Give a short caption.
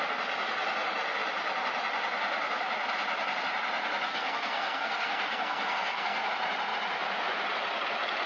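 Steam locomotive working hard with a fast, even stream of exhaust beats.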